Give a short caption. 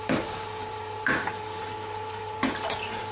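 A wooden spoon stirring a wet, chunky mixture in a metal pot, with irregular knocks and scrapes against the pot, over a steady electrical hum.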